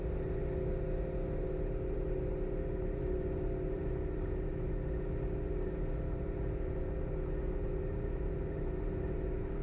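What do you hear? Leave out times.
Car engine running steadily with its pitch unchanging, heard from inside the car with a constant hum.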